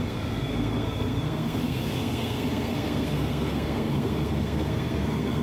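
Steady rumbling hum of a kitchen cooker hood fan and gas burner, with a thin high whine, while battered sweet potato slices fry in oil in a wok.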